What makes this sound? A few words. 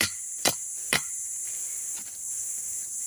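machete chopping wood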